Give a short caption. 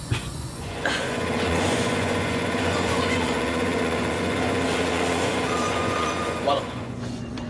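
Microwave oven heating a cup of instant noodles.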